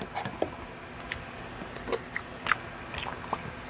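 A man chewing a mouthful of chicken and rice from samgyetang, with a dozen or so short, irregular mouth clicks and smacks.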